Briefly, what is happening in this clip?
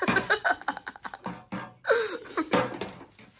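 A small, partly filled plastic soda bottle tossed in a bottle flip, knocking several times against a glass tabletop, with short bursts of voice and laughter in between.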